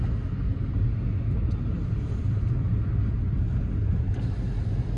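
Car driving, a steady low rumble of road and engine noise heard from inside the cabin.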